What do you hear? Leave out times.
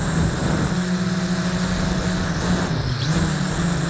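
LaTrax Alias hobby quadcopter's electric motors and propellers buzzing steadily in flight, heard close up from a camera strapped to the frame. The buzz sits over a dense rushing hiss, and its pitch shifts slightly now and then as the throttle changes.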